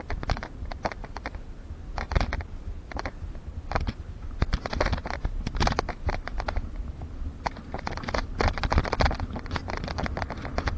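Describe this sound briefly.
Mountain bike riding along a dirt trail: tyres on the dirt with irregular clicks and rattles from the bike, over a steady low rumble.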